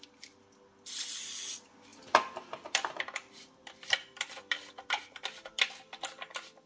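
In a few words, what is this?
spray can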